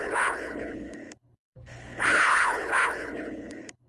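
Cougar calling: a harsh, rasping call in two pulses, each lasting about a second, heard twice with a short silent gap between, the same call repeating.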